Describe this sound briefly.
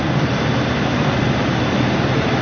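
Steady mechanical drone with a low hum, the background running noise of workshop machinery, with a couple of faint light ticks.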